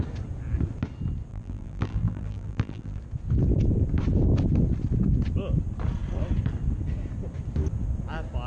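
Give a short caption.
Basketball bouncing on an asphalt court.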